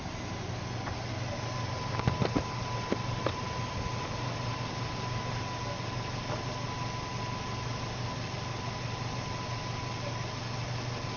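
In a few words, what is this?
car engine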